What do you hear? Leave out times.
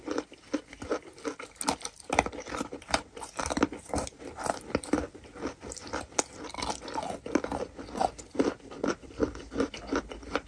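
Close-miked biting and chewing of chalk blocks coated in wet clay slurry: a dense run of crunches.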